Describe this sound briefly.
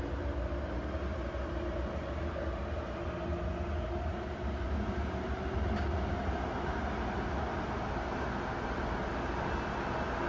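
Hong Kong MTR train running: a steady low rumble with rolling rail noise.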